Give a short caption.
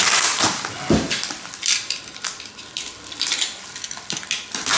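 Plastic bubble wrap rustling and crinkling as it is pulled and handled around a packed drum shell, in several irregular bursts with short quieter gaps between them.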